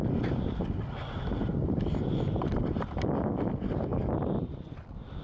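Wind buffeting the camera microphone: a low, gusty rumble that swells and drops unevenly, easing somewhat near the end.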